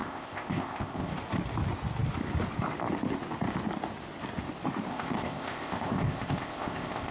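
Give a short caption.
Horse's hooves thudding and scuffing in loose sand as it steps sideways under a rider, an irregular run of soft thuds.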